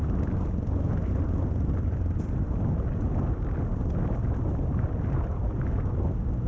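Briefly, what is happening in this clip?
Adventure motorcycle engine running steadily under way, mixed with wind buffeting the microphone.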